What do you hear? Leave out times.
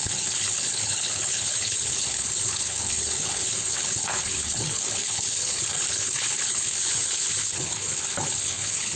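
Sliced onions sizzling in hot oil in a frying pan.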